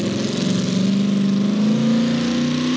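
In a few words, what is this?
truck engine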